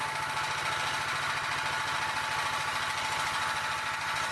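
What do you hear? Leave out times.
A 99 cc single-cylinder small engine running steadily on a mix of HHO gas and hexane, fed through a hose straight into the intake with no carburetor and no air.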